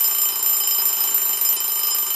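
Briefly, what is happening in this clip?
Alarm clock ringing continuously at a steady, loud level, starting a moment in.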